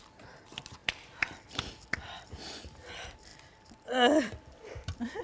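People gasping and breathing hard while holding in their laughter, among scattered small clicks and knocks. A loud wavering squeal bursts out about three and a half seconds in, and a shorter one follows a second later.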